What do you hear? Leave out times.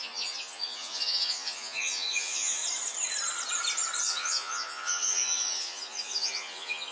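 Small birds chirping and singing, with quick high trills and twittering that come and go throughout.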